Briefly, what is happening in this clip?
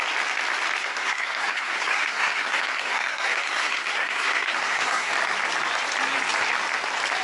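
Large theatre audience applauding steadily.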